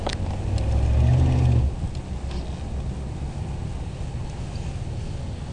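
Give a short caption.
A 1991 Cadillac Brougham's V8 and tyres heard from inside the cabin at low speed.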